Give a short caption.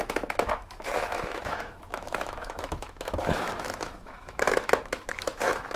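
EPO foam airframe of an RC plane creaking and rustling as wire undercarriage legs are pushed into their slots in the fuselage, with a few sharp snaps as they seat.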